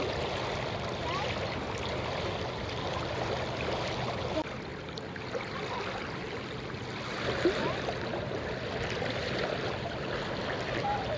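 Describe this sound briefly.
Small waves lapping and trickling against a pebbly shoreline, a steady wash of water.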